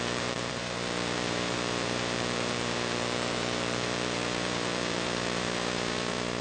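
Arthroscopic motorized burr running at a steady speed, a faint even whine, while it shaves bone from the acetabular rim in a pincer resection.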